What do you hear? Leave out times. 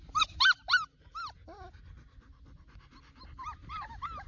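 German shepherd puppies whining and yipping in short, high, squeaky calls, coming in three bunches.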